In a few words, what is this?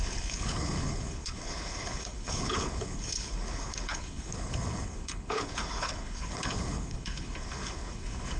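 hand tools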